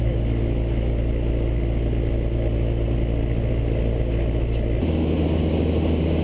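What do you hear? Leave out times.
Steady drone of a Cessna light aircraft's piston engine and propeller in flight, heard from inside the cockpit.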